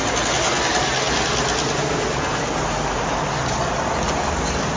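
Roman city street traffic noise, with a small motor scooter's engine passing close in the first couple of seconds, its rapid rattle fading out.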